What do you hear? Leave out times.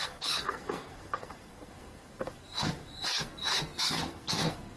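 Cordless drill/driver run in a string of short bursts, driving hardware at the foot of a wooden sliding barn door.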